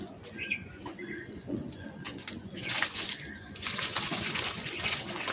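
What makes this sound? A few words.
water splashing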